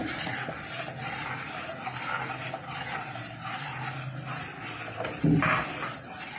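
A spoon stirring a thin, milky quinoa porridge in a large stainless steel pot: continuous swishing and scraping against the pot, after milk is poured in at the start. One louder knock on the pot about five seconds in.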